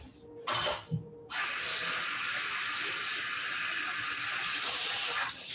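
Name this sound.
water tap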